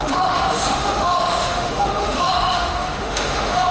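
Live arena sound of a sumo bout in a large hall: the referee's short drawn-out calls over the room's steady hum, with a few dull thuds from the wrestlers' bodies.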